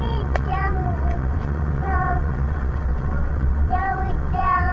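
A young child's high-pitched voice making several short wordless calls and squeals over the steady low rumble of the car.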